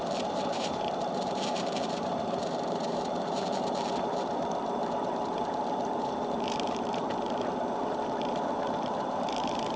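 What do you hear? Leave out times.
Home-built 5-inch gauge ride-on model of a MaK 1200 diesel locomotive running along garden-railway track: a steady whine from its drive, with the wheels clicking and rattling over the rails.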